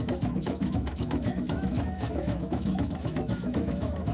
Ville-Marie, Montreal, QC, Canada - Famous tam-tam sunday at Mont-Royal
Famous tam-tam sunday at Mont-Royal
REC: Zoon H4N
Montréal, QC, Canada, 22 May, ~03:00